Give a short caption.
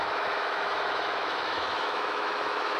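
Clark portable sawmill running.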